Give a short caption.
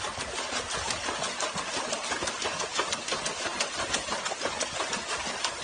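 Dog splashing in a plastic tub of water, pawing it rapidly with its front legs.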